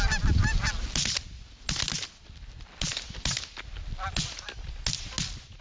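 Canada geese honking, then a volley of shotgun shots, about ten sharp reports spread over the last five seconds, with more honking between them.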